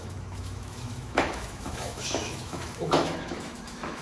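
Footsteps going down a stairwell, with two heavier steps or thumps about 1.2 and 2.9 seconds in.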